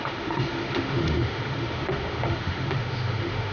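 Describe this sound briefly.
Sharp clicks and taps of hard plastic as the improvised cabin-filter slot and its cover on the air-conditioner intake housing are handled and fitted: about seven separate clicks, over a steady low hum.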